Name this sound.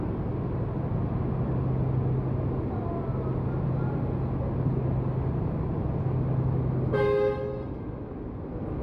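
vehicle horn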